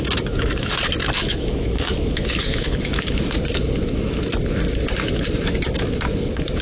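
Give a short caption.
Foil tape being handled: its backing peeled off and the foil crinkled and pressed down over a plenum seam, making a run of crackles and clicks with a few longer ripping peels.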